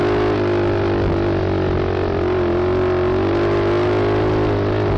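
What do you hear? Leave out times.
110cc single-cylinder pit bike engine running steadily at speed, its pitch held nearly constant.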